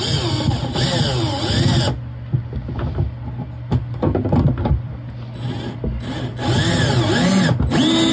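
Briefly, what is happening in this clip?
A 12-volt cordless drill/driver runs in short bursts.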